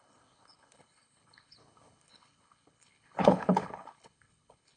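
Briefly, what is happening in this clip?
Mostly quiet, with a faint, high, steady whine and scattered faint ticks.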